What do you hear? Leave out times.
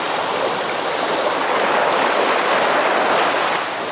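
Storm surf breaking on a rocky shore.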